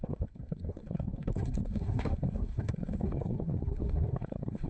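Water splashing and spraying off a wet gill net as it is hauled hand over hand aboard a small outrigger boat, with irregular splashes and knocks over a steady rumble of wind on the microphone.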